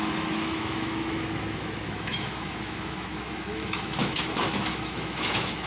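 A hydraulic excavator running with a steady diesel hum and a held low tone. From about halfway through come a series of short knocks and rattles.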